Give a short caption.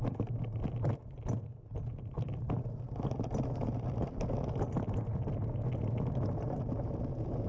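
Wind buffeting the microphone of a handlebar-mounted camera on a mountain bike, with tyres rumbling and the bike rattling over a bumpy dirt trail.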